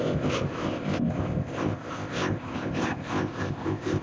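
Handsaw cutting through timber in quick, even back-and-forth strokes, about four a second.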